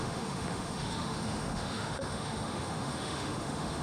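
Outdoor ambience: a steady low background noise with faint, evenly repeating insect chirps, and a single sharp click about halfway through.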